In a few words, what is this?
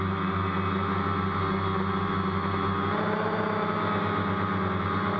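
drone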